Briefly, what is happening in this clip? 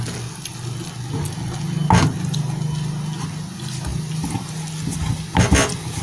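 Stuffed paratha cooking on a greased tawa, with a faint crackle over a low steady hum.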